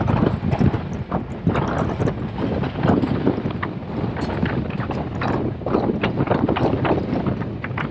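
Pakistan Railways passenger train running: irregular knocks and clatter of the wheels and carriage over a steady rumble, with some wind on the microphone.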